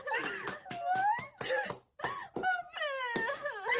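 High, wavering sobbing voices of people crying with joy, broken by a dozen or so scattered hand claps.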